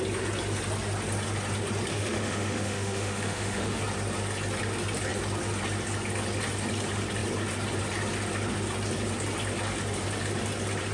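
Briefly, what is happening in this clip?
Water running steadily into a fish tank from its circulation pump, over a steady low pump hum.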